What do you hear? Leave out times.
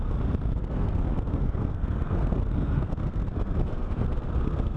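A car driving at speed, heard from a camera mounted low on its side: steady wind buffeting on the microphone mixed with road and tyre noise.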